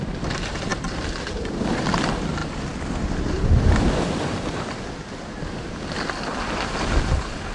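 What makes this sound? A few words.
wind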